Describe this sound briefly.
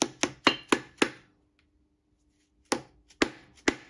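A piston being tapped down into its cylinder bore with the handle end of a hammer, through a homemade sheet-metal piston ring compressor clamped with locking pliers.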